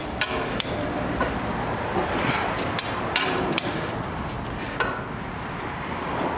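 Irregular sharp metallic clicks and knocks from a long breaker bar and socket on the cylinder head bolts of a Toyota 5L diesel, as each bolt is turned through its final torque angle.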